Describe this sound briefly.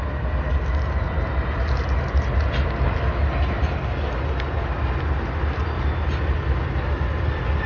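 Three Norfolk Southern diesel locomotives running long hood forward, their engines rumbling steadily as they roll slowly past at low speed, with a faint steady whine and scattered metallic clicks from the train.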